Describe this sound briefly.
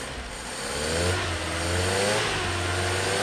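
Mitsubishi Lancer box-type car's carbureted engine running on its freshly restored carburetor just after starting.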